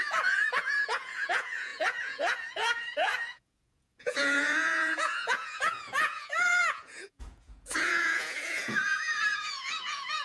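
A person laughing hard in rapid, high-pitched "ha-ha-ha" pulses, about three a second. It comes in three long bouts that break off abruptly twice.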